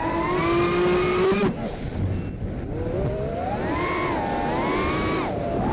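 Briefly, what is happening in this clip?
FPV quadcopter's electric motors whining, the pitch rising and falling with the throttle.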